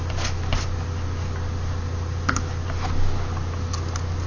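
A few scattered computer keyboard keystrokes and mouse clicks, faint, over a steady low electrical hum.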